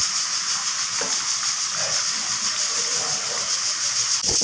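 Pork rib pieces sizzling in lard in a hot pot, a steady high hiss. A couple of soft knocks come near the end.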